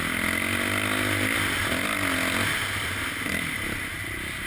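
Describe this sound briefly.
Dirt bike engine revving up and down again and again as it is ridden over a bumpy trail, heard close up from the rider's helmet.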